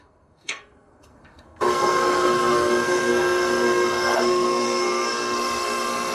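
A few faint clicks as a fitting on the hydraulic control valve is tightened. Then, about one and a half seconds in, the press's 3 hp electric hydraulic power pack is heard running under pressure: a loud, steady hum with several steady tones.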